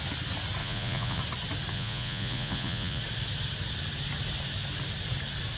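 Steady outdoor forest ambience: a constant high hiss over a low rumble, with a few faint ticks and rustles.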